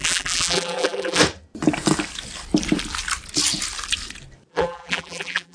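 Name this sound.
food mashing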